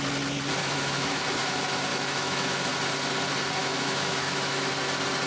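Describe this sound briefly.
Steady running hum and clatter of softboard mill machinery on the wet-forming line, with a low droning tone throughout.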